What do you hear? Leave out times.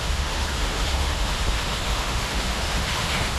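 Steady spattering hiss of falling water, like heavy rain or a splashing fountain, over a low rumble.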